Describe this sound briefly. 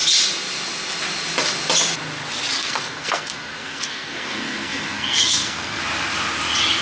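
Steady street-stall background noise, broken by a few sharp clicks and short hissy rustles.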